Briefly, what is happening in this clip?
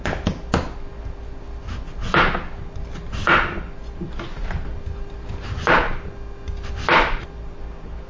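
Knife cutting through a firm, mature zucchini rampicante squash and knocking down onto a cutting board.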